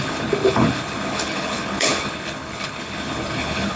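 One sharp tap about two seconds in: a metal fork struck against a raw eggshell to crack it. A few faint handling clicks come before it.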